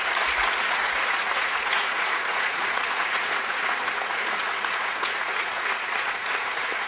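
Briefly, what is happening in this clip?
Theatre audience applauding, a dense steady clapping that slowly fades out.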